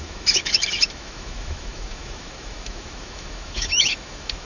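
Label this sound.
barn owl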